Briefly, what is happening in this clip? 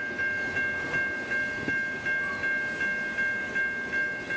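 Level-crossing warning bell ringing in rapid, even strikes over the steady rumble and wheel clatter of a passing double-stack intermodal freight train.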